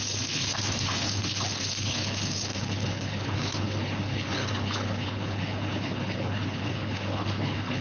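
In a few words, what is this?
griddle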